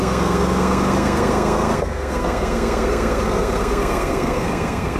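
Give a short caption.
Motorcycle engine running while riding, its pitch rising and falling with the throttle.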